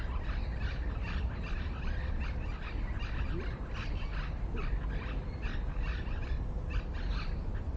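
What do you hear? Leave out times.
Wild birds chirping and calling in many quick, short notes, over a steady low rumble.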